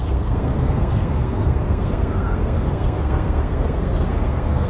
Berlin: Vermessungspunkt Maybachufer / Bürknerstraße - Klangvermessung Kreuzkölln ::: 17.05.2011 ::: 17:59